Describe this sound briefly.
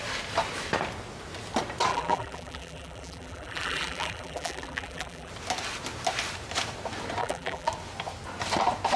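Handling noises.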